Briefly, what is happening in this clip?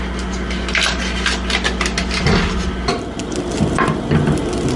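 Butter and a wooden spatula knocking and scraping in a stainless steel saucepan on the stove as the butter melts: a handful of light, scattered knocks.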